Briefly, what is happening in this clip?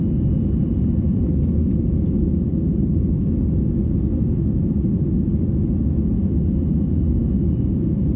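Steady low drone inside an airliner cabin as it climbs: jet engines and rushing air, with no change in level.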